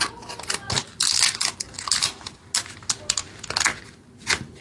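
Clear rubber-free stamps being peeled off their plastic carrier sheet and the sheet being handled: irregular crinkling and crackling, loudest about a second in.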